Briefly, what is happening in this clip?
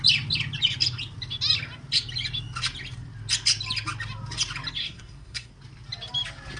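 A flock of small cage finches and a budgerigar chirping and twittering continuously, with short wing flutters among the calls.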